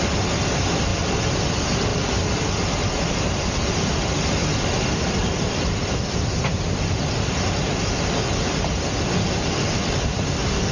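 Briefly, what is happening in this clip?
Glider in flight on final approach with its airbrakes extended: a steady rush of air over the cockpit with a low rumble beneath.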